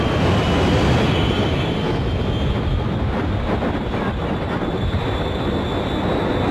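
Aircraft engine noise: a loud, steady roar with a high whine that slowly rises in pitch, and a lower tone that falls away near the start.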